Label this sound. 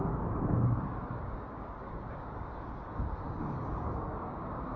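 road traffic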